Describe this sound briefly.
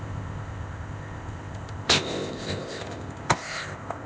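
Stunt scooter wheels rolling over a concrete skatepark, with sharp clacks and bangs from the scooters landing and hitting the ramps and ledges.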